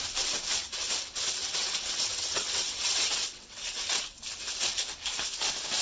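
Clear plastic packaging bags crinkling and rustling as they are handled and picked open, with scattered light clicks.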